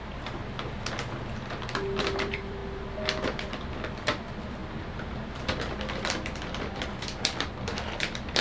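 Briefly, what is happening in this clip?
Plastic bag being handled, crinkling in irregular sharp crackles.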